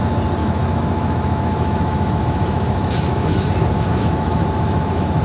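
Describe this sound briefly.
Diesel locomotive 401Da-131 running steadily under way, heard from inside its cab.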